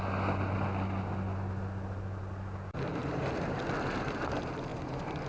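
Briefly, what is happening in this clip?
Steady outdoor rush of wind and distant road traffic.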